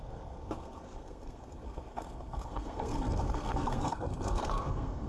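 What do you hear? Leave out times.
Mountain bike rolling fast over a dirt trail: a steady tyre rumble with the rattle and knocks of the bike over bumps.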